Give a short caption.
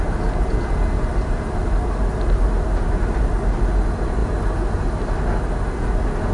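Steady low rumble and rushing noise of a bulk carrier under way, with a faint steady high whine over it.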